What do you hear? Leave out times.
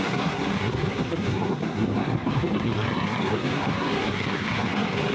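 Sonalika DI-47 RX tractor's diesel engine running steadily while it drags a rotary tiller through flooded paddy mud.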